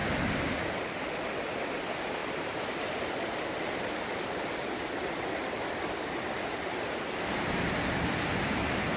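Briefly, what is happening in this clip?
Låtefoss waterfall: a loud, steady rush of white water pouring over rocks and through rapids.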